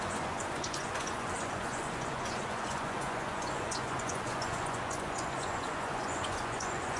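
Steady rain falling, an even hiss with many scattered sharp drips.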